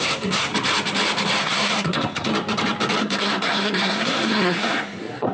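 Automatic young-coconut peeling machine shaving the husk off a spinning green coconut: a loud, steady rasping scrape full of fine crackles over a motor hum, stopping about four and a half seconds in. A single sharp knock follows half a second later.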